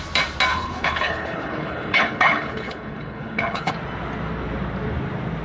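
Small hammer tapping on a steel motorcycle exhaust pipe with sharp metal clinks: a quick run of taps about three a second, then a few spaced taps.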